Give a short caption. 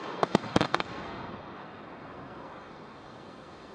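Starmine fireworks barrage: a fast, dense succession of aerial shell bursts with whistles falling in pitch.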